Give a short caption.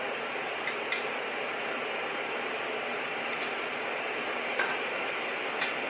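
Steady hiss from a CO2 MIG welding set.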